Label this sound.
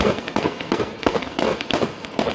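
fireworks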